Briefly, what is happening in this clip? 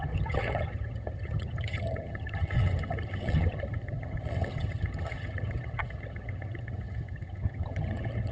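Underwater sound picked up through a submerged camera.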